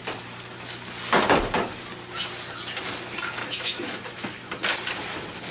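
Scattered clicks, taps and light metallic clatter from hands handling a TV main board and its cable connectors on the sheet-metal chassis, the loudest cluster about one and a half seconds in.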